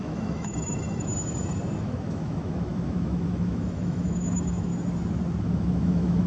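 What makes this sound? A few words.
ambient noise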